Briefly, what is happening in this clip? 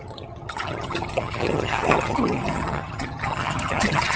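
Pool water sloshing and lapping close to the microphone as a swimmer moves about, with small splashes.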